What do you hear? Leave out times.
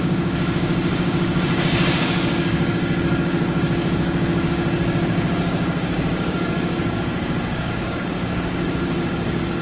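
Steady mechanical hum of workshop machinery running.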